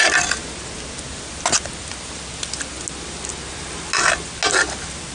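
Metal ladle scraping and knocking in a cast iron camp oven while stew is scooped out, in about five short bursts: one near the start, one just before one and a half seconds in, and three close together in the last two seconds.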